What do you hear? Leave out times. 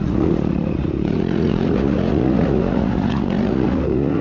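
A 2021 Yamaha YZ250FX's 250 cc single-cylinder four-stroke engine racing off-road, revving up and easing off again and again as the rider works the throttle.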